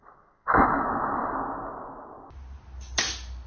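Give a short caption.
Pellet gun shots.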